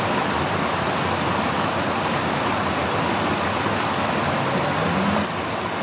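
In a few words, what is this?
stream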